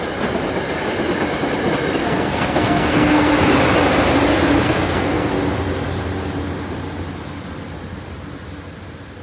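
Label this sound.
train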